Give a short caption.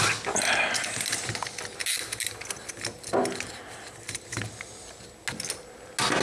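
Small metal clicks, taps and knocks of a hand screwdriver and a carburetor being handled on a workbench as the carburetor's screws are backed out. They come scattered with short gaps.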